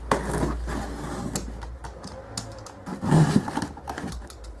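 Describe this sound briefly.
Cardboard box being opened by hand: scattered knocks and scrapes of the cardboard.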